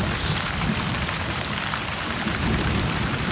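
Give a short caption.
Heavy rain falling, an even hiss of drops with a low, uneven rumble underneath.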